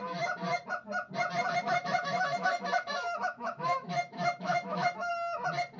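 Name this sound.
goose call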